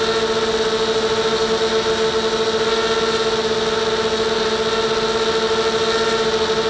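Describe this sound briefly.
Blade 200QX quadcopter's brushless motors and propellers, heard from the onboard camera, humming steadily at a constant pitch.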